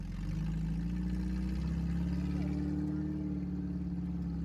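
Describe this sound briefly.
Off-road vehicle engine running at low revs, a steady hum whose pitch drifts up and down a little.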